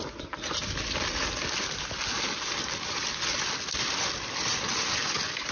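Rustling of cucumber vines and leaves being pushed through and handled while picking, with one sharp snap about four seconds in.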